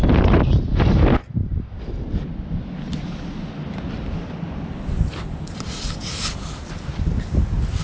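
Wind buffeting the camera microphone outdoors. It is heavy for about the first second and a half, then drops to a lighter, steady rumble with a few short louder stretches in the second half.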